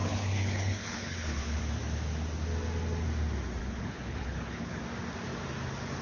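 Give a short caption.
City street traffic on a wet road: tyres hissing on the wet surface as cars pass one after another, over a low rumble of engines.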